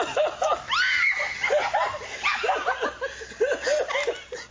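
A woman laughing hard, a long run of short high-pitched rising-and-falling peals.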